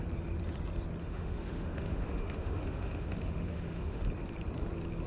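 Steady wind rumble on the microphone and water noise around a small open boat, with a faint low steady hum underneath.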